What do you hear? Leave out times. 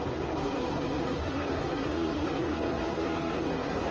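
The Halco 29 motorboat running at cruising speed, its engine droning steadily over the rush of water and wind.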